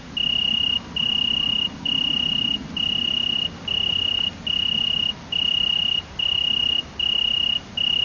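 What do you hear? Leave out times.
An insect singing at night.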